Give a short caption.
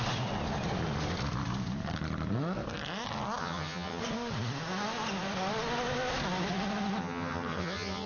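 Rally cars driven flat out on a gravel stage, engine pitch climbing and dropping again and again through quick gear changes and throttle lifts, with gravel and dirt spraying from the tyres. Several cars pass in turn, with sudden changes between them.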